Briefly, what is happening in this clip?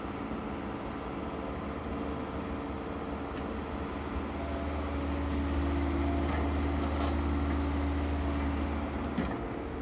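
Kobelco SK120-1 hydraulic excavator's diesel engine running.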